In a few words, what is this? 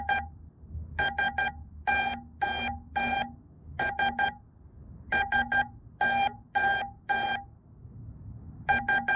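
drone buzzer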